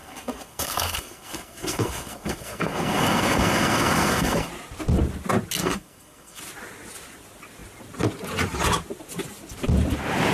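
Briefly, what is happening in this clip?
Toy cardboard boxes and a large plastic egg being handled: a run of sharp clicks and knocks, with two longer scraping, sliding sounds.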